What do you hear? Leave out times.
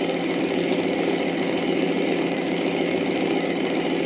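An LGB garden-scale model locomotive's electric motor and gear drive running with a steady, even buzzing hum.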